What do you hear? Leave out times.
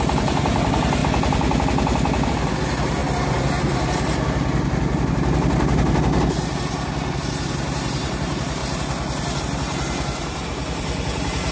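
Homemade bandsaw mill running, its blade sawing lengthwise through a teak log with a steady, dense machine noise.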